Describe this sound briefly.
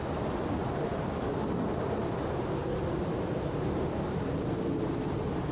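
Wind buffeting the microphone: a steady, fluttering low rush.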